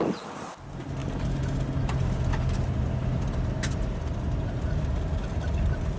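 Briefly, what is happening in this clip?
Car engine and road noise heard from inside the cabin while driving along a dirt road.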